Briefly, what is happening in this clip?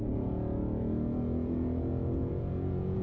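2019 Ford Mustang GT's 5.0-litre V8 through a Corsa Xtreme active catback exhaust, accelerating hard.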